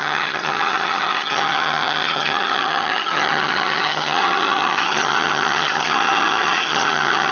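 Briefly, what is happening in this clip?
Homemade power hacksaw driven by a washing-machine motor, running steadily.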